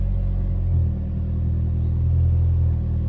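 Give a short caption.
2005 Ford Fiesta ST's 2.0-litre four-cylinder engine running at a steady idle just after starting.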